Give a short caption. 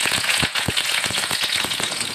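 Slit brinjal (eggplant) pieces frying in hot sesame oil in a pan.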